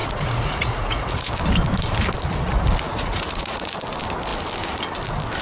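Wood fire crackling in a small titanium box stove, scattered sharp ticks, with a knife and fork working on a plate.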